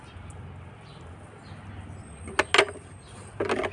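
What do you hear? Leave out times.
Outdoor ambience.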